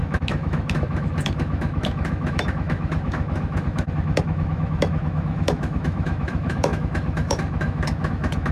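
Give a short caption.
Hand hammer striking a steel sickle blade on an anvil, many sharp blows at an uneven pace, over a steady motor drone.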